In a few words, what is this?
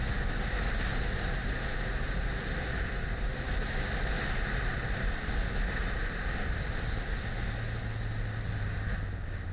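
motorcycle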